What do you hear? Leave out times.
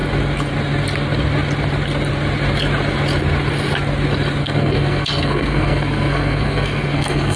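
Eating by hand: fingers squishing and pinching off soft dough swallow, dipping it in soup, with scattered small wet clicks and mouth smacks. A steady low hum runs underneath.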